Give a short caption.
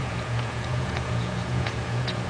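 Newborn Yorkshire terrier puppies suckling at their mother's teats, making small, irregular wet clicks and smacks over a steady low hum.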